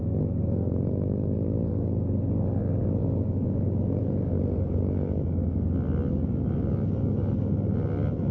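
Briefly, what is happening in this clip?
Motorcycle engines running under way in a group ride, with the rider's own bike loud and steady.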